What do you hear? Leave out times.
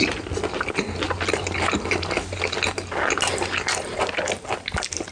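Close-miked crunching bites into fried burgers.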